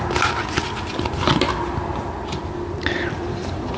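Tarot cards being handled and drawn from a fanned deck: a handful of faint, short clicks and soft rustles, spaced out over near silence.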